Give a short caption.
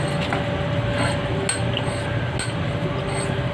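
Steel bench vise being wound shut to press a cam adaptor onto a motorcycle camshaft, with a short socket as a spacer: a handful of sharp metal clicks and clinks from the vise and steel parts.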